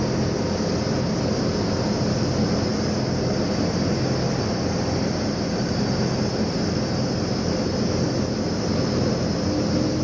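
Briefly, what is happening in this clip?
Steady drone of an idling diesel truck engine, a low even hum with a constant high hiss over it.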